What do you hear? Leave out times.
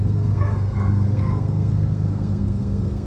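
American Bully dogs barking and yipping now and then, over a steady low hum.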